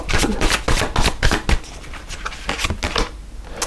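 A deck of tarot cards being shuffled by hand: a quick run of card clicks and slaps that thins out in the second half, with a brief pause about three seconds in.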